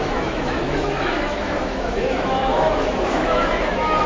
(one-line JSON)
{"title": "Lousã, Portugal, Market ambient", "date": "2011-06-20 12:05:00", "description": "Vegetable Market ambient, people walking and talking, shouting, general noises", "latitude": "40.11", "longitude": "-8.25", "altitude": "177", "timezone": "Europe/Lisbon"}